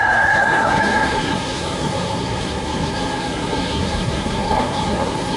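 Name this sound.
rooster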